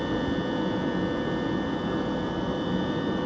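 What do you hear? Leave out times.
České dráhy RegioPanter electric multiple unit standing at the platform, giving a steady electric hum with several held whining tones.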